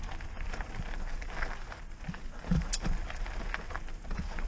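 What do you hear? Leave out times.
Trek Roscoe 6 hardtail mountain bike riding down a dirt and root singletrack: tyres running over loose dirt and small rocks.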